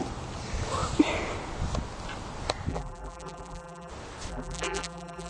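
Corgi puppy sniffing and snuffling close by, with a few sharp clicks and rustles as she moves about.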